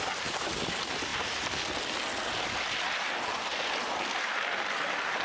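Steady scraping, crunching hiss over icy snow: a plastic sled sliding along and running feet on the frozen crust.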